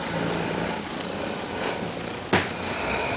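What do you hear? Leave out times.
A domestic cat purring, in slow waves.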